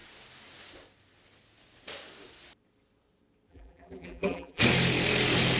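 Rustling noise for the first couple of seconds, then a brief gap, then a small motor starts buzzing loudly and steadily about five seconds in.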